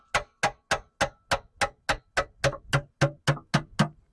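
A rapid, even series of sharp taps on metal, about four a second, some sixteen in a row, stopping near the end.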